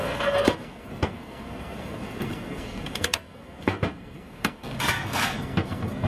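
Metal parts of a steel adjustable control arm and its bolt handled by hand: scattered sharp clicks and knocks, then a wrench working a nut, with quick repeated clicking near the end.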